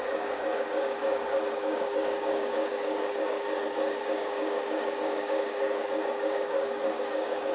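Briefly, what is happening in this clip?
Hardie Model 14 pressure washer pump running steadily, belt-driven by an old electric motor: a constant mechanical hum with no change in speed.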